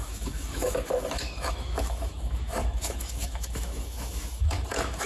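Gloved hands with a rag unscrewing a loosened plastic cartridge oil filter housing cap by hand: soft rustling of cloth with scattered small clicks and knocks of plastic and metal.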